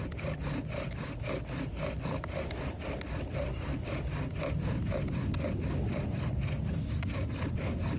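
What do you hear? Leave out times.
Boxelder bow drill at work: the spindle grinding and squeaking in the hearth board with each back-and-forth stroke of the bow, in a steady rhythm.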